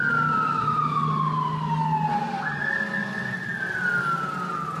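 Fire truck siren wailing as the apparatus drives away: the tone falls slowly, jumps back up about two and a half seconds in, then falls again, growing gradually fainter.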